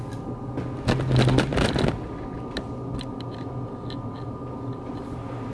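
A short burst of rustling, crackling handling noise about a second in, followed by a few scattered light clicks, over a steady low hum.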